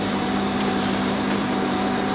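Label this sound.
sewing machine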